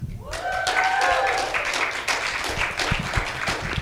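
Audience applauding to welcome a guest onto the stage, a steady patter of many hands clapping, with a voice briefly calling out about a second in.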